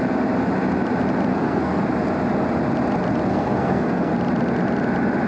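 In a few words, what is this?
traffic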